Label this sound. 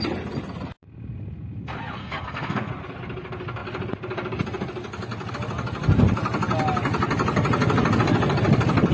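tractor engine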